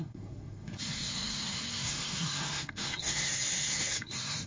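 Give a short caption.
Lego Technic plastic parts clicking and knocking as the car's chassis and steering are worked by hand.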